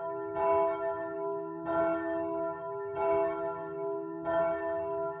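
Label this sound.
church bell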